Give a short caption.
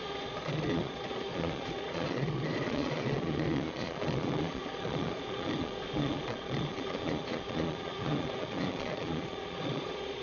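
Electric hand mixer with twin wire beaters running in a bowl, beating egg yolks into whipped egg whites and sugar for cake batter.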